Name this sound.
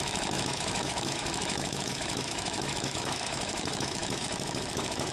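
model engine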